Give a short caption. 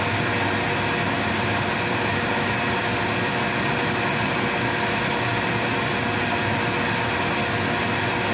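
Kaeser SM11 10 hp rotary screw air compressor running, a steady even hum with several constant tones over a broad hiss.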